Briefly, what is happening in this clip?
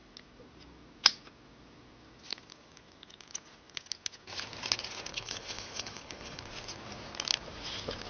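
Kitchen scissors snipping the spikes and long antennae off raw shrimp heads.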